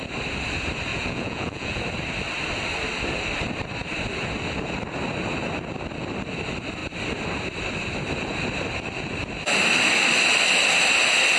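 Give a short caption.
Rushing water and wind buffeting the microphone on a water coaster slide, a steady rumbling noise.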